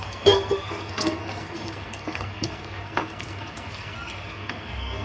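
A spatula stirring a thin, watery sauce in a kadai: wet sloshing of liquid with a few knocks of the spatula against the pan, the loudest about half a second in.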